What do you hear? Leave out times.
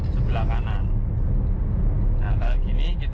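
Steady low drone of engine and road noise inside the cabin of a 2014 Suzuki Karimun Wagon R with its small three-cylinder petrol engine, cruising at highway speed. A voice talks on and off over it.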